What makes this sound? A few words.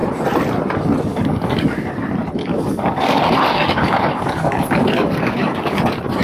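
boat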